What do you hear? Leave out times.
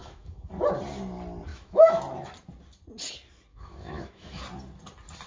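Two dogs play-fighting, a small pit bull mix and a larger dog, growling low through the rough play.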